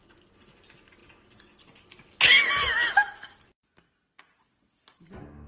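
French bulldog letting out a loud, wavering cry about two and a half seconds in, lasting about a second, while its nails are being clipped. A low hum starts near the end.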